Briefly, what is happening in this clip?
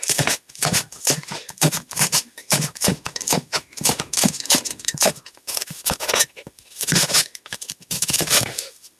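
A large kitchen knife cutting through slices of white bread on a wooden chopping board.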